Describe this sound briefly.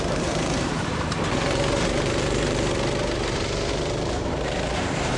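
Go-kart engine running hard, its pitch climbing and falling back several times as the throttle is opened and lifted, over a steady low rumble.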